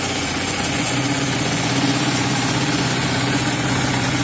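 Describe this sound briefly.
Kenmore Stylist 86 sewing machine running under its foot controller.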